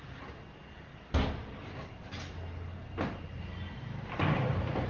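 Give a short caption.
Dishwasher door opened with a knock.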